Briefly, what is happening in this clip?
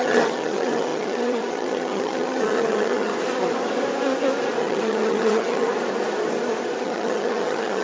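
Bees buzzing.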